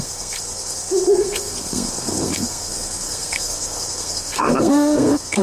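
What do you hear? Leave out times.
Crickets chirping steadily.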